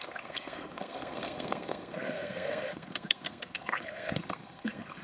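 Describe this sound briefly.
Stream water splashing and sloshing as eggs are washed by hand in a wicker basket held in the water, with scattered sharp clicks and knocks.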